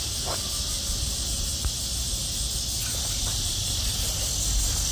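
Insects chirring steadily in a high, even drone with a fast faint pulse, over a low outdoor rumble; a single light click about two seconds in.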